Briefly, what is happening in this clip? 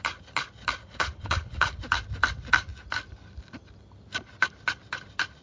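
Cleaver-style knife slicing a red onion on a plastic cutting board.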